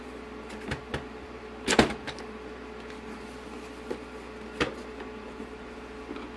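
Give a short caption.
Plastic catches of a car instrument cluster's back cover being pried loose with a screwdriver: scattered sharp clicks and snaps of plastic on plastic, with scraping between them. A steady hum runs underneath.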